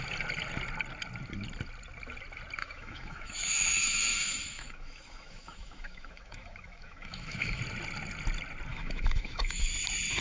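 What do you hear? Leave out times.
Open-circuit scuba diver breathing underwater, heard through a camera housing.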